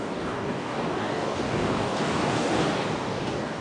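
Ocean surf washing in shallow water: a wave's whitewash swells up a little after halfway through and then eases off.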